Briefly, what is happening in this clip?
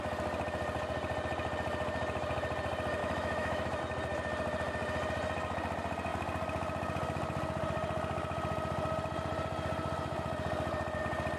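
Power tiller's single-cylinder diesel engine running steadily while the tiller works the soil.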